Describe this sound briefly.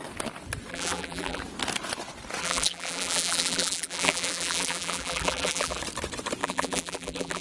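Plastic pasta packet crinkling and rustling in the hand as dry pasta and cheese-sauce powder are shaken out of it into a pot of water.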